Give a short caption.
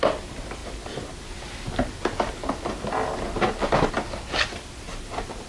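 Black fabric liner being peeled back from the plastic inner panel of a motorcycle trunk lid: soft rustling with irregular small clicks and ticks.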